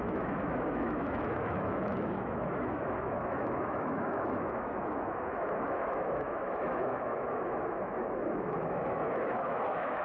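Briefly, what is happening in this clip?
A fixed-wing aircraft passing low overhead, its engine noise loud and continuous.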